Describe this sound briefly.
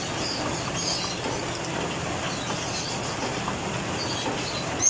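Small birds chirping.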